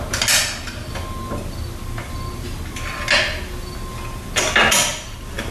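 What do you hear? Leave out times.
Metal transmission parts clinking and knocking inside a Ford 4R100 automatic transmission case as its internals are worked loose by hand. The clinks are scattered and irregular.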